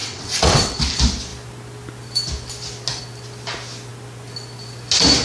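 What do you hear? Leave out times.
German Shepherd puppy playing with a tennis ball and a Wubba toy on hard flooring: irregular knocks, bumps and clatter as she swats, pounces and dribbles them.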